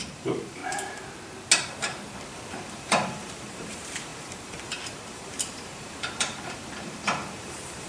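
Irregular metallic clicks and clinks of a hand wrench turning the mounting bolts of a C3 Corvette front brake caliper, a dozen or so short taps spread unevenly as the wrench is repositioned stroke by stroke.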